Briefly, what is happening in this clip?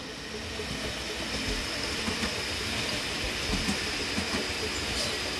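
A train approaching along the track, growing steadily louder.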